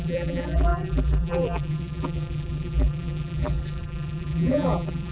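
Soft talk among golfers in short snatches, broken by about six sharp clicks between a half and three and a half seconds in, over a steady low hum.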